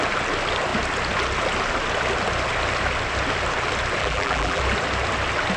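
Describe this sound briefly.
Shallow river running over a rocky riffle: a steady hiss of flowing water that never changes.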